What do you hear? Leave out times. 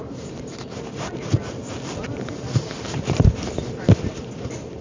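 Cats scuffling and pawing on a blanket right at the microphone: scattered soft thumps and rustles.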